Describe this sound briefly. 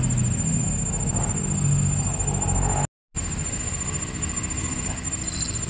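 Outdoor riverbank ambience.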